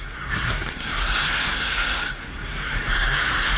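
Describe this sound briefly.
Skis carving down a groomed piste.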